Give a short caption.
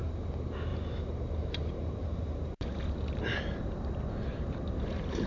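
Hooked tarpon splashing and thrashing at the water's surface.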